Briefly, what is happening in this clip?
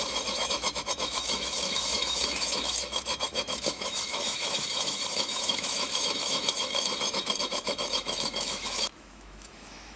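Toasted whole spices (black peppercorns, coriander seed and cloves) being crushed with a wooden pestle in a terracotta mortar.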